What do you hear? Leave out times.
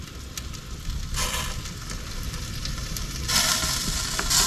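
Jerk chicken sizzling on the grate of an oil-drum jerk pan over an open fire, with scattered crackles as juices drip from the meat onto the fire.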